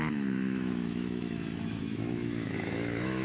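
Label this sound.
motorcycle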